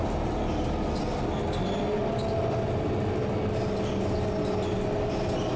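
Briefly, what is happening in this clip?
Scania K230UB double-decker bus under way, heard from inside the upper deck: a steady engine drone and road noise with light rattling from the cabin.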